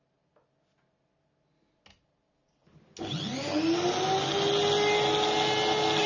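A handheld rotary tool fitted with a nylon brush wheel is switched on about two and a half seconds in, after two light clicks. Its whine rises quickly as it spins up, then it runs at a steady high speed.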